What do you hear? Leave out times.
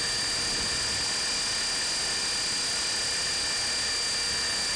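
E-Sky Honey Bee King 3 RC helicopter in flight, heard from a camera mounted on its frame: the electric motor, gears and rotor give a loud, steady high whine over a rushing hiss.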